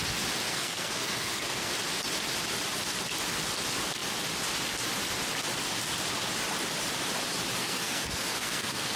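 Heavy rain falling steadily, a dense even hiss, with a few louder drops striking close by as sharp ticks.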